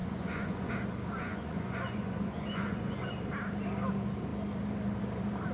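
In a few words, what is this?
bird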